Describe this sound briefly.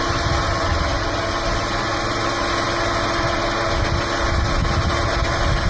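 ATV engine running with its winch pulling the cable in, a steady hum over a low rumble, as the machine is hauled out of deep slush.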